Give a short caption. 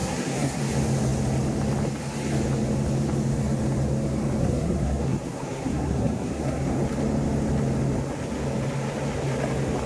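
Twin Suzuki outboard motors running steadily at speed, a constant low engine drone under the rush of wind and water from the boat's wake.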